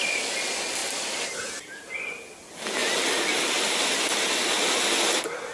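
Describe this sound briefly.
Three long breaths blown onto a smouldering ember in a piece of tinder, each a steady hiss of air with short pauses between. The blowing is coaxing the ember to spread and glow. Faint bird chirps in the background.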